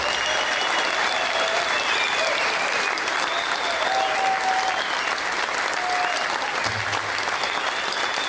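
Large audience applauding steadily, with voices calling out over the clapping.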